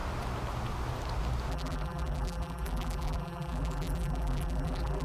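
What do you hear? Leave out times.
Irregular small, sharp clicks of an American red squirrel cracking and chewing seeds, over a steady low rumble.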